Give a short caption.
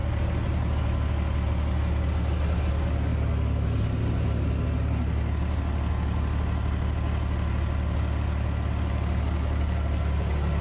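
A UTB Universal 445 DT tractor's diesel engine running steadily under way, heard from inside the cab.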